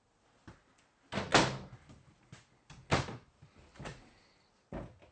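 Cabinet doors being opened and shut by hand: a series of separate knocks and clicks, the loudest about one and a half seconds in.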